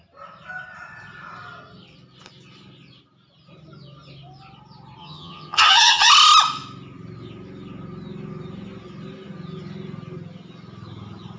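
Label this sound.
junglefowl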